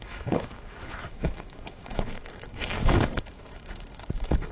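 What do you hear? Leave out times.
A tree climber moving through a ginkgo's branches: metal climbing hardware clinking and branches knocking, with twigs rustling between the knocks.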